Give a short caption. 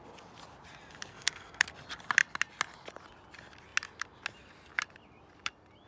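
Plastic clicks and scrapes of an RC toy boat and its remote being handled, ending in a quick run of sharp clicks as the remote's buttons are pressed to test whether the water-damaged boat still runs.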